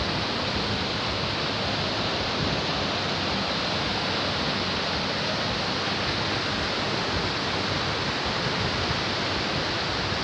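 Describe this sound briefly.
Steady rush of fast-flowing water, an even noise with no breaks.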